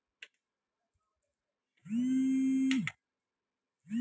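A faint single click, a button on the DMX-192 lighting console being pressed, then about halfway through a man holds a hesitant 'uh' at one steady pitch for about a second.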